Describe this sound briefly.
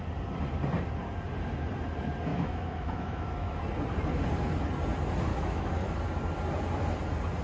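Electric train running, heard inside the carriage: a steady low rumble of wheels on track.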